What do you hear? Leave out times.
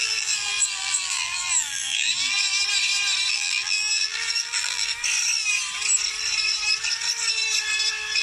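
A handheld rotary tool on a flexible shaft grinding bonsai deadwood. Its motor keeps up a steady high whine whose pitch wavers and sags as the bit bites into the wood.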